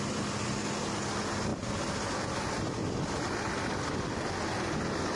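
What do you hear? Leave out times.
Steady rushing noise of wind buffeting a phone's microphone as it is carried outdoors.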